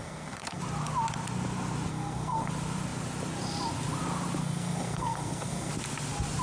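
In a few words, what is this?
bird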